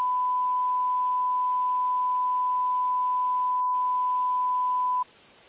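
Television colour-bars test tone: one steady, high, pure tone held unbroken, cutting off suddenly near the end.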